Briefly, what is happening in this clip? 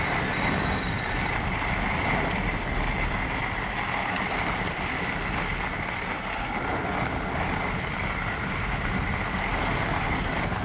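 E-bike ridden over packed snow: wind buffeting the microphone over a steady rush of tyre noise.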